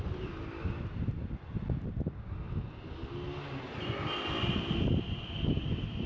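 Street traffic running below, mixed with wind on the microphone, with a steady high-pitched tone coming in about four seconds in.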